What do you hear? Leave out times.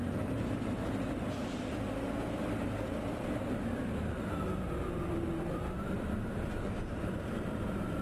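Orion transit bus's diesel engine and drivetrain: a steady idle drone.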